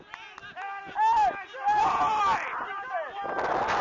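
Rugby players shouting calls on the pitch, with two bursts of rough noise on the microphone, the second starting near the end.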